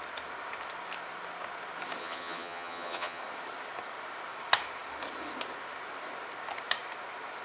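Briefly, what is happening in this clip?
Scattered light clicks and taps of hard plastic as a Canon Vixia HG20 camcorder is handled with a small screwdriver and its battery pack is fitted against the body.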